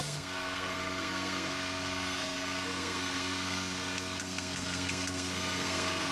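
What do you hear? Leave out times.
Steady hum of a motor aboard a river raft.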